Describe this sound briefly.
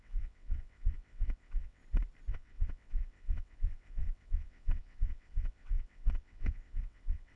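A runner's footfalls on a trail.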